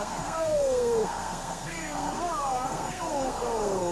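Football stadium crowd with voices shouting in long falling calls over a steady roar of crowd noise. A faint steady high whine runs underneath.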